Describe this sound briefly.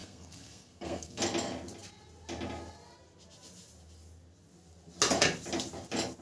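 Metal spatula scraping and knocking against a steel kadai while stirring a thick almond, sesame and jaggery mixture.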